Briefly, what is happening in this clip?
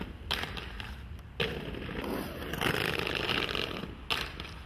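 Aggressive inline skates rolling on hard ground, with scraping stretches of grinds and several sharp clacks of take-offs and landings.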